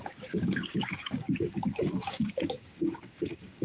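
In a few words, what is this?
water lapping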